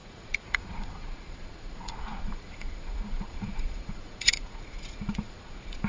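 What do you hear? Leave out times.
Climbing hardware clinking: sharp scattered clicks of metal carabiners and quickdraws being handled and clipped on a harness. Between the clicks come low knocks and scuffs of the climber moving against the rock.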